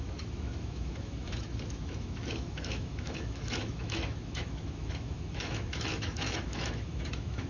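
Light metal clicks and clinks from a dent-pulling bridge as the tension on its pull rod is released and its hooks loosen on the welded keys, over a steady low rumble.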